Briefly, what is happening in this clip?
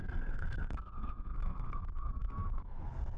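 Kawasaki Z400 parallel-twin engine running under way, heard through heavy wind rush on the microphone. Its pitch rises as it accelerates.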